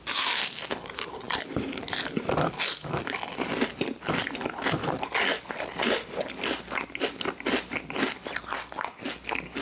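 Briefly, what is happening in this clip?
Eating an ice cream cone: crunchy bites into the wafer cone and chewing.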